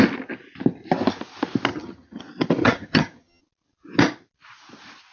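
A Flambeau plastic tackle box being closed: a run of plastic clacks and knocks as the tray folds in and the lid comes down, then one sharp click about three and a half seconds in as the front latch snaps shut.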